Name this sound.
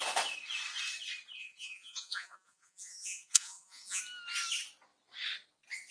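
animal calls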